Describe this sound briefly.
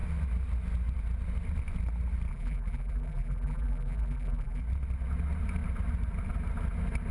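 A fishing boat's outboard motor running at speed, with heavy wind rumble on the microphone and water rushing past the hull.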